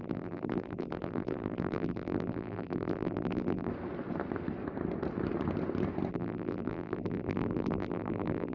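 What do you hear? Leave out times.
Many consumer fireworks set off by private people going off at once across a neighbourhood: rockets bursting and crackling in a dense, unbroken stream of bangs.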